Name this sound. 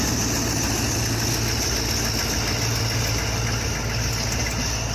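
diesel locomotive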